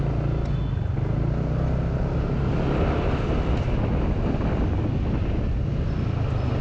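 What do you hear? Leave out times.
Motorcycle running at a steady cruise on the road: a constant low engine drone under even road and wind noise.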